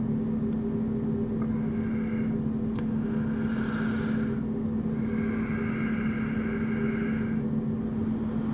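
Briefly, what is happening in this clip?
A steady machine hum holding one low tone.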